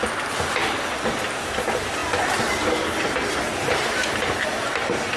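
Footsteps on the metal steps of a stopped escalator: knocks roughly twice a second, a little irregular, over steady background noise.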